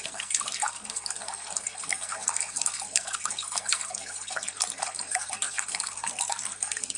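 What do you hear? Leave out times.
Running water splashing steadily over a turtle's shell, a constant rushing and splashing without pause.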